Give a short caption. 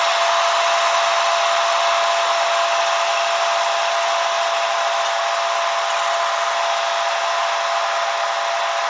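Steady in-cabin noise of a light helicopter in flight: the engine and rotor drone with a constant high whine running through it.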